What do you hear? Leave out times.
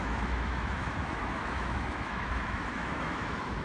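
Road traffic passing close by.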